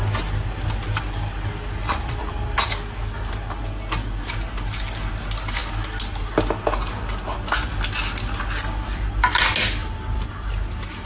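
Scattered light clicks and rustles of fabric and sewing pins being handled on a table, with a quick rattle of pins in a small plastic pin box near the end, the loudest moment. A low steady hum underneath.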